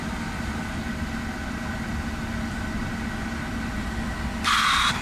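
Renault Magnum truck's diesel engine idling steadily, heard from inside the cab. A short hiss comes about four and a half seconds in.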